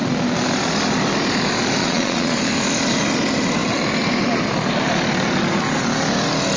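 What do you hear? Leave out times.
Several small single-cylinder racing go-kart engines running hard together on a dirt oval, a steady overlapping drone of engines as the karts circle.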